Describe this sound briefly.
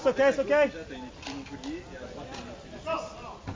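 Voices calling out on the court.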